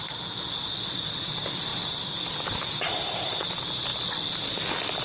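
Crickets trilling steadily in a high, even chorus, with a few scattered faint clicks.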